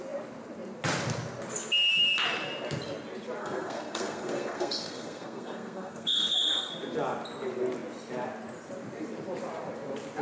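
Volleyball rally in a gym: a sharp ball hit about a second in, then short high squeaks about two seconds in and again past six seconds, over a steady murmur of players' and spectators' voices echoing in the hall.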